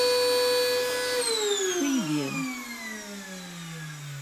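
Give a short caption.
Vacuum cleaner motor running with a steady high whine.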